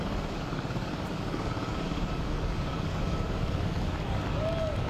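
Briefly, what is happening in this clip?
Jet engines of a Boeing 747-400 freighter on a low flyby.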